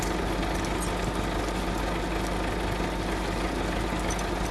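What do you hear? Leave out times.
Massey Ferguson 3070 tractor's diesel engine running steadily, driving the forestry cable winch that drags ash logs across the snow.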